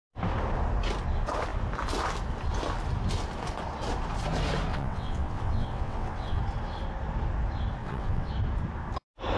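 Handling sounds of masking off a metal tool box: painter's tape pulled and pressed on with short scattered rustles and clicks, and shoes shifting on gravel. Faint high chirps repeat about twice a second in the second half.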